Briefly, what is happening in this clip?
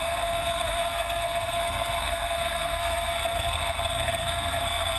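Dragster's 565-cubic-inch V8, heard close from its own frame, idling steadily at one unchanging pitch while the car waits in line to race.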